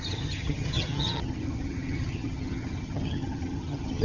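Small birds chirping in short, quickly repeated notes during the first second or so, over a faint steady hum and low outdoor background noise.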